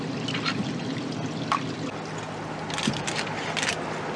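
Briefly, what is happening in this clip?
Crab shells and metal utensils clicking and clattering as crabs are cut up, over a steady low hum.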